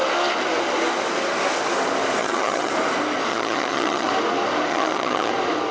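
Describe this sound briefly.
A pack of dirt late model race cars at racing speed, their V8 engines running together as one continuous din, with several engine notes rising and falling as drivers lift and get back on the throttle.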